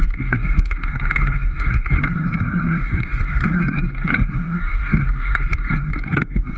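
Mountain bike ridden fast down a rocky dirt trail: a steady rush of wind over an action camera's microphone, with the rattle and knocks of tyres and frame over rocks and roots.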